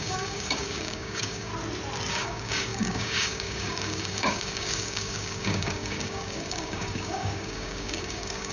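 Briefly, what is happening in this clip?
Oil sizzling on a hot non-stick tawa under an aloo paratha as a steel spoon spreads it over the bread. There is steady frying hiss.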